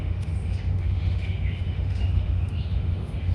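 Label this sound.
bird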